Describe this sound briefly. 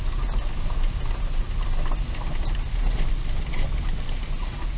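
A car driving on an unpaved track, heard from inside the cabin: a steady low rumble of engine and tyres.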